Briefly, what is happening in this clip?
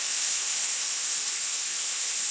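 Lawn sprinklers spraying water over grass.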